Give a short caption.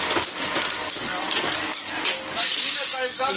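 Irregular metallic knocks and clicks of mechanics' hand tools working on a Škoda Fabia S2000 rally car.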